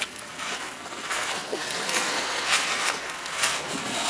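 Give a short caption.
Sea surf washing on the shore, with wind buffeting the microphone.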